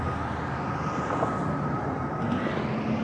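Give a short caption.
Steady distant engine drone, slowly growing louder, with a faint thin whine over it.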